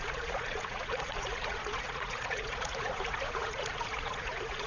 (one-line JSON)
{"title": "Grand Glaize Creek, Valley Park, Missouri, USA - Grand Glaize Creek", "date": "2022-01-09 14:54:00", "description": "Recording of Grand Glaize Creek and autos crossing bridge.", "latitude": "38.55", "longitude": "-90.46", "altitude": "128", "timezone": "America/Chicago"}